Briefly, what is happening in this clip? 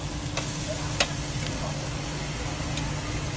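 Thin-sliced beef brisket sizzling on a hot stainless-steel tabletop grill.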